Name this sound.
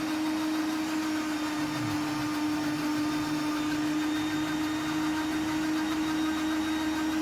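blender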